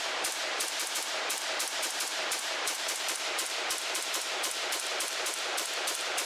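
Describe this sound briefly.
Rapid semi-automatic fire from an ATI Galeon, a 5.56 NATO replica of the Galil ARM rifle.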